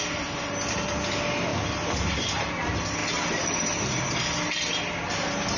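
Machinery on a steel bottle production line running: a steady hum and a thin high whine, with irregular metallic clanks and knocks from the robot arms and presses.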